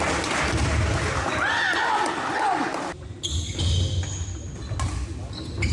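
Badminton rally on a wooden court: rackets striking the shuttlecock with sharp pops, a few shoe squeaks on the floor about one and a half seconds in, and footfall thuds.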